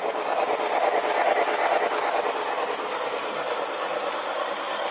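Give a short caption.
Model Santa Fe 4-8-4 steam locomotive and its cars running on toy train track.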